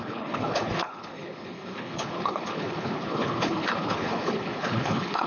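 Meyer potting machine's pot destacker running with a steady hum, dispensing fibre pots from a stack, with a sharp mechanical click about every second and a half.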